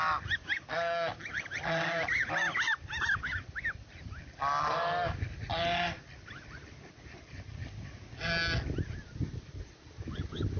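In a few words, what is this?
goose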